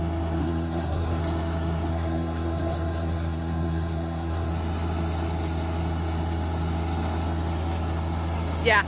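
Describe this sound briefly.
Compact tractor engine running steadily under load, driving a Redlands Jumbo 1208N mini round baler through the PTO as it picks up and rolls hay. An even, unchanging drone.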